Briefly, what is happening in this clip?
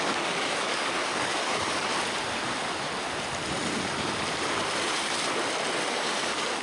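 Sea surf washing and foaming against rocks.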